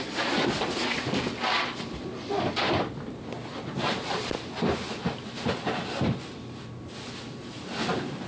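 Groceries being handled and stacked into a kitchen cupboard: bags rustling, cardboard boxes sliding and knocking, and a sharp click about four seconds in.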